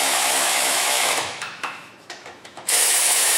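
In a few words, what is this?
cordless ratchet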